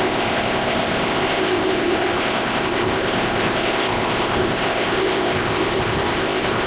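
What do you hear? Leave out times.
2001 Ford Escort ZX2's four-cylinder engine running hard at track speed, heard from inside the cabin over wind and road noise. Its note climbs slowly and drops back a few times as the driver changes gear.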